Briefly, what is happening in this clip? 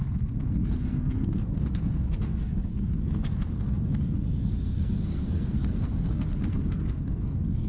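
Wind buffeting a camera microphone on the outside of a moving car, a loud, steady low rumble mixed with road noise at cruising speed.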